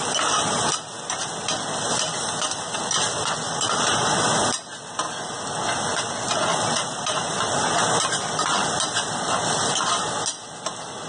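Chopped onion and ginger sizzling as they fry in a metal pan, with many light clicks and scrapes from stirring them against the pan.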